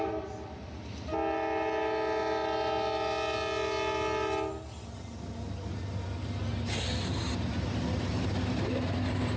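Norfolk Southern diesel locomotive air horn sounding a chord of several tones: one blast ends about half a second in, then a long blast of about three and a half seconds. The lead locomotives' diesel engines then rumble past at close range, with a brief hiss about seven seconds in.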